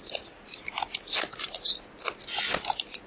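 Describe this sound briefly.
Typing on a computer keyboard: quick, irregular runs of key clicks.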